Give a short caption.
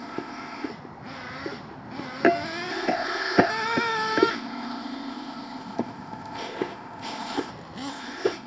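Traxxas T-Maxx nitro RC truck's small glow engine revving up and down as the truck is driven, with scattered short clicks.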